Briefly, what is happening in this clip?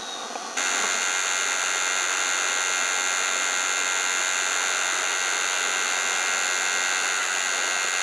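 Steady hissing of live-steam Gauge 1 model locomotives in steam, with a faint hum, jumping abruptly up or down in loudness several times.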